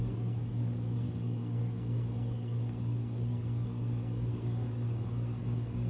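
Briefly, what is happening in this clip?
A steady low machine hum with an even hiss underneath, unchanging throughout.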